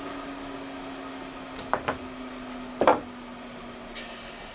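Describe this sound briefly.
Table saw coasting down after a cut.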